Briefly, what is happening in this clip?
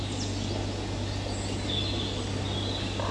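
Birdsong: many short chirps and whistled calls, a recording played over the hall's sound system, over a steady low electrical hum.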